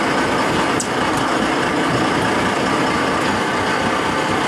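Boat engine running steadily under way: a loud, even rumble with hiss. A sharp click about a second in.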